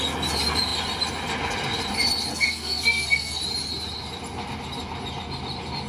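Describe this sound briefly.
Crawler bulldozer working loose rock fill: its steel tracks squeal and clank steadily over a low diesel engine drone.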